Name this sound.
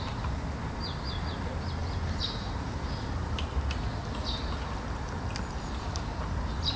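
bird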